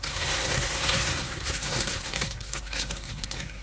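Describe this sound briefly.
Plastic grocery packaging crinkling and rustling as it is handled, including a bag of frozen Brussels sprouts. The crackle comes in two long stretches with a short pause between, broken by a couple of sharp clicks.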